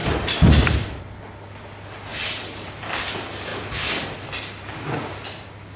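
Two loud, sharp wooden knocks about a second apart from shuriken throwing: bare feet landing on the wooden dojo floor and a shuriken striking the target board. Soft rustles of clothing follow as the thrower moves.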